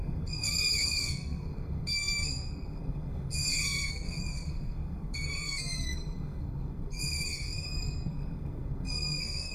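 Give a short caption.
Tawny owl calling.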